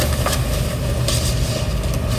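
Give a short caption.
Pages of a large hardcover picture book being handled and turned: a few faint paper rustles and soft taps over a steady low room hum.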